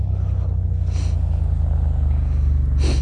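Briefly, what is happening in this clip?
Off-road vehicle engine running as it drives across soft sand, its pitch rising and falling a few times, with scattered sharp knocks and clatter.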